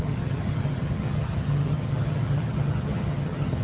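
Steady wind noise buffeting the microphone, heaviest in the low range, over outdoor ambience. A short, high, rising chirp repeats about once a second.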